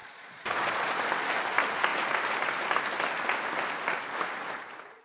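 Audience applauding: a dense clatter of many hands clapping that starts suddenly about half a second in, holds steady, then fades out near the end.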